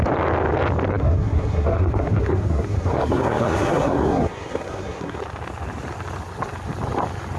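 Wind buffeting the microphone of a moving motorbike, over a steady low rumble of engine and road noise. The wind rush drops off abruptly about halfway through and stays quieter after.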